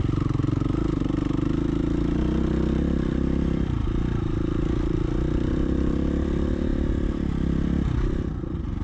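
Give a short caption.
Dirt bike engine running as the bike is ridden along a trail, the throttle varying.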